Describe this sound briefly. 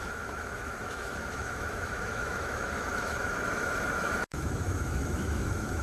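Portable gas camping stove burner running under a pot of boiling hot-pot broth.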